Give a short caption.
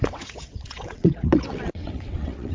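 Wind rumbling on the microphone over open water, with irregular small knocks and splashes from a small boat.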